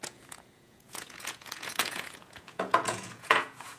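Rustling and crinkling of paper and plastic packaging being handled, with scattered clicks and two sharp knocks about three seconds in.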